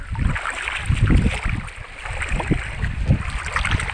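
Shallow seawater sloshing and splashing, with wind gusting on the microphone as an uneven low rumble.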